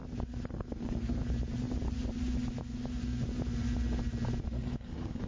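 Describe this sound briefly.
FPV multirotor drone's motors and propellers humming steadily, recorded on the drone's own camera, with wind buffeting the microphone.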